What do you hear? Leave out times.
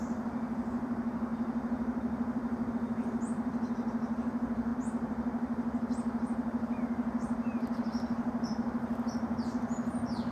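Small birds chirping again and again over a steady low rumble of vehicle noise.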